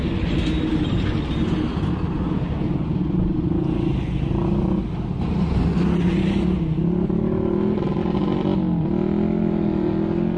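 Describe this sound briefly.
Road traffic: vehicles passing one after another.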